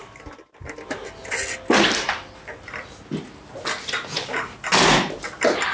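A door being opened, heard as several short knocks and bumps in a quiet room, the loudest one about a second before the end.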